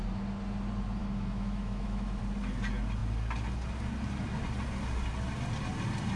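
Tractor engine running steadily, heard from inside the cab while it pulls a disc harrow through the field.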